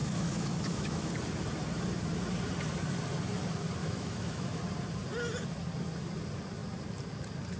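Motorbike engine running, a steady low hum that slowly fades. A brief high-pitched sound about five seconds in.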